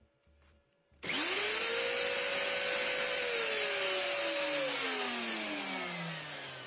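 A Dexter Power plunge router and a shop vacuum start together about one and a half seconds in: the vacuum is switched on automatically by a current-sensing relay when the router draws power. Their motors spin up quickly to a steady loud whine with a rushing hiss. About four and a half seconds in they are switched off and coast down, falling steadily in pitch and fading.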